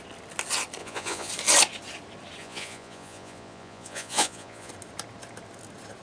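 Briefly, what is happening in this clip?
Corrugated cardboard being torn and peeled apart by hand, the paper facing stripped from the ridged core, in short separate rips with pauses between.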